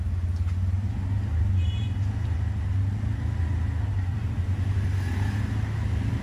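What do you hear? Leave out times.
Three-wheeled auto rickshaw's engine running with a steady low drone, heard from inside the open passenger cabin while driving on a wet street.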